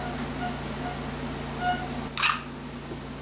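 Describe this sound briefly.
A few light clicks and scrapes of a small sheet-metal patch piece against the steel of the car body as it is held up and test-fitted, over a steady low shop hum.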